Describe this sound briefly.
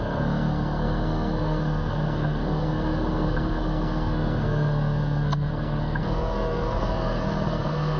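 Kawasaki Teryx KRX 1000 side-by-side's parallel-twin engine running under throttle on the trail.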